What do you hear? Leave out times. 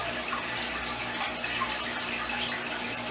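Aquarium filter running: a steady trickle and splash of water over a low, pulsing hum.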